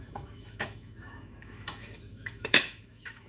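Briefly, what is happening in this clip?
Tableware clinking and knocking now and then, a handful of short separate strikes.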